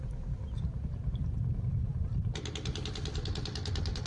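Low, steady running of a small boat engine, joined about two and a half seconds in by a rapid, even clatter of about a dozen sharp ticks a second.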